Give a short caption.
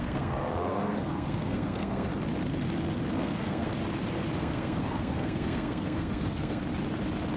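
Husqvarna 701's single-cylinder four-stroke engine running on the move, rising in pitch a few times as it accelerates, under heavy wind rush on the microphone.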